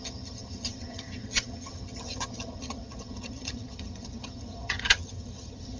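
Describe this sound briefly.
Plastic clicks and taps from the two housing halves of an Intelbras TDM300 wall telephone being handled and pressed together.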